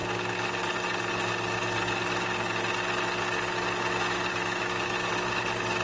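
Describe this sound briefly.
Rose engine lathe at work.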